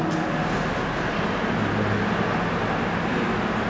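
Steady rushing background noise with a faint low hum underneath, unchanging throughout.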